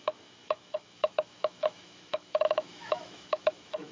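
Radiation counter's audio clicker giving irregular counts, about five clicks a second and sometimes bunched together, as its probe measures gamma radiation with the high-grade uranium ore rock held behind the presenter's body.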